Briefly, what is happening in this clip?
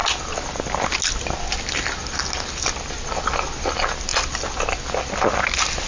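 A person chewing mouthfuls of rice and curry eaten by hand, close to the microphone, with a dense, irregular run of sharp wet mouth clicks and smacks throughout.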